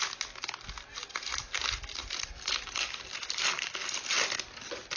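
Foil wrapper of a trading-card pack being torn open and crinkled by hand, a quick run of sharp crackles as the pack is pulled apart.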